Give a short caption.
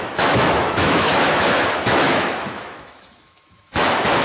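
Prop guns firing blanks in rapid volleys while pyrotechnic charges go off, in several loud bursts.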